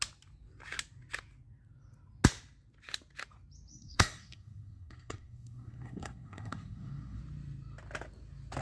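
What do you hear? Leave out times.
Hard plastic toy guns clacking and clicking as they are handled and set down on a concrete floor: a string of sharp, irregularly spaced clicks, a few of them much louder than the rest.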